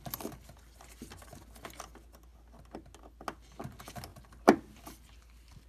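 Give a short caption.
Scattered small clicks and rustles from gloved hands pushing wire connectors onto the terminals of a washing machine heating element.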